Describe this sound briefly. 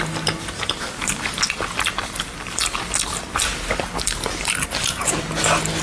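Close-miked biting and chewing of braised beef tendon, a dense run of wet, sticky clicks and smacks of the mouth.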